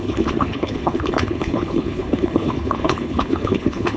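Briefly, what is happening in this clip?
Pork belly and greens soup boiling in an electric hot pot: a steady bubbling with many small pops.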